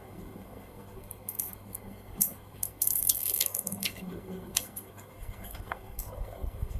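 Clear plastic protective film being peeled and crinkled off a smartphone's screen: scattered crinkles and clicks, with a longer crackling burst about three seconds in.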